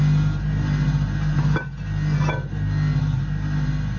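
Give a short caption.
Hotpoint 1012 spin dryer running at speed with a load of wet washing.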